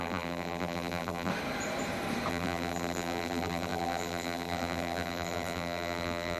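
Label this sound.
train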